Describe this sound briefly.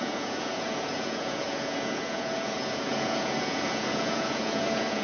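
Hyundai Wia KBN-135 CNC horizontal boring and milling machine running, its spindle turning at about 2,000 rpm.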